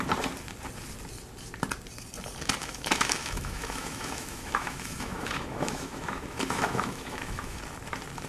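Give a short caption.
Hands squeezing and crumbling gym chalk blocks in a bowl of loose powder, with soft irregular crunches and powdery rustling.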